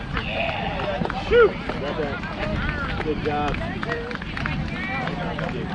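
Scattered calls and chatter from players and spectators on an open ball field, with one brief louder shout about one and a half seconds in.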